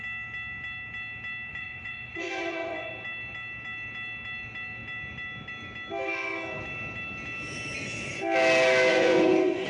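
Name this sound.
train horn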